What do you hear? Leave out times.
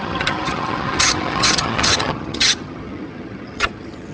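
Hand socket ratchet clicking and clinking in short, irregular spurts as a bolt on a car's 12-volt battery hold-down bracket is turned down.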